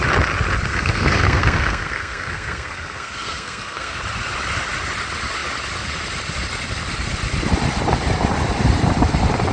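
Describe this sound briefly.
Strong wind buffeting the microphone in gusts, over the steady wash of surf breaking on a beach.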